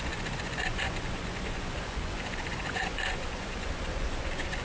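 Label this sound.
hum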